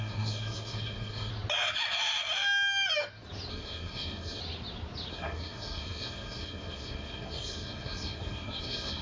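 A rooster crows once, about two seconds in, the loudest sound here, lasting about a second and a half and dropping in pitch at the end. Small birds chirp steadily in the background throughout.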